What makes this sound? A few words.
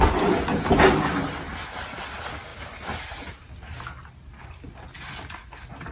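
paper rustling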